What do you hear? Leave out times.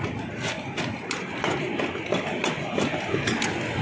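A hammer tapping lightly on a metal boat-engine part.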